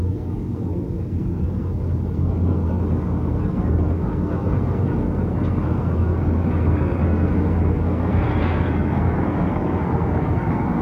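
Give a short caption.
Boom truck engine running with a steady low hum, powering the crane while it holds and swings a suspended water tank.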